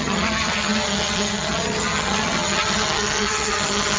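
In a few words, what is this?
drone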